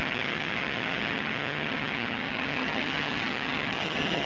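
City tour bus in motion: a steady mix of engine and road noise with a faint hum, a little louder near the end.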